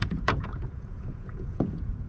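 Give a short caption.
Fishing kayak at sea, with a steady low rumble of wind and water on the microphone.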